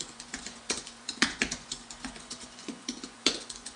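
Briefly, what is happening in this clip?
Typing on a computer keyboard.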